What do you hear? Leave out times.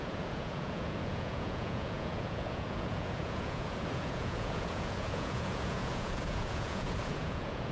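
A two-tiered waterfall pouring steadily: a dense, even rush of falling water.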